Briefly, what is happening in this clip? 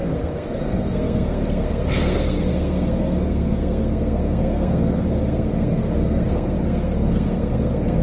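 Inside a LiAZ-5292.65 city bus under way: the engine and drivetrain run with a steady whine that slowly shifts in pitch over a low road rumble.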